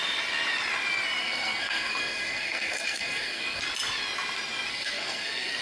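LEGO DUPLO battery-powered toy steam train's motor and gears whirring steadily as it runs on plastic track. A few sharp plastic clicks come in, the loudest a little over two and a half seconds in.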